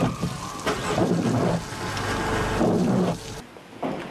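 Car engine starting up and running with a low rumble over a steady hiss, with a couple of knocks in the first second; the sound cuts off abruptly shortly before the end.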